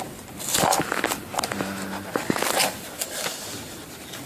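Cardboard booster box being pulled open from the bottom: a string of sharp crackles and knocks, the loudest about a second in.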